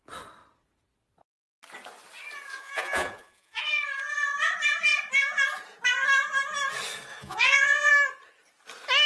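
A scuffling noise ending in a thump, then a domestic cat meowing loudly about five times in quick succession, each meow long and rising and falling in pitch. The cat is greeting its owner after being left alone.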